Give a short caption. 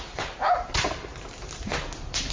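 Consumer fireworks going off one after another.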